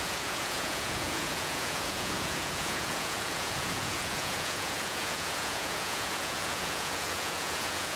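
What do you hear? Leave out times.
Steady heavy rain falling on forest leaves: an even, unbroken hiss.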